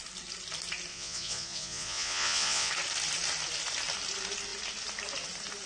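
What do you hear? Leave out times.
Chopped onions sizzling in hot oil in a kadai, with a metal spatula stirring and scraping against the pan.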